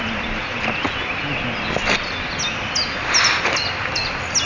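Small birds chirping with short, high, downward notes, several in quick succession in the second half, over a steady outdoor hiss, with a few light clicks and a brief rustle of handling.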